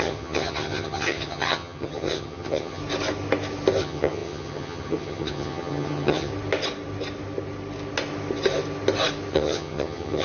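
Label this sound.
spoon stirring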